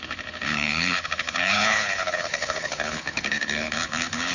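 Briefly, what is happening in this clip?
Small off-road engines of a dirt bike and a quad running across the field.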